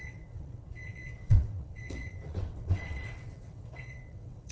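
An electric oven's beeper sounds in short high beeps several times while a glass baking dish is taken off the oven rack. The dish is set down with one loud knock about one and a half seconds in, followed by smaller knocks.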